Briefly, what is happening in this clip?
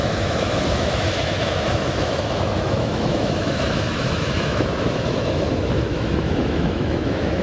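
Boeing 737-800's jet engines running as the airliner swings onto the runway and moves off away from the listener: a loud, steady rumble with wind buffeting the microphone.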